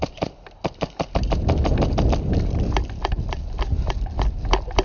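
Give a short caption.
Airsoft gunfire.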